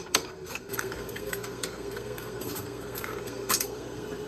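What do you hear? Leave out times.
Keys jangling and clicking against a metal fire alarm pull station as a key is worked in its reset lock, over a steady low tone and hum.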